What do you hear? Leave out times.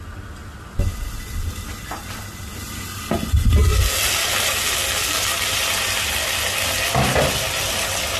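Diced potatoes, red onion and spices frying in oil in an open pot, sizzling steadily while a wooden spoon stirs them.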